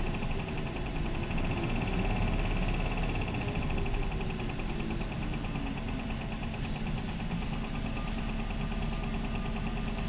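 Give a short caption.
Isuzu 2DG-LV290N3 city bus's diesel engine, heard from inside the bus. It runs steadily.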